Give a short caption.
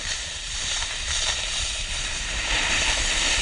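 Wind buffeting the camera microphone with a low rumble, over the hiss of edges scraping across packed snow while riding downhill.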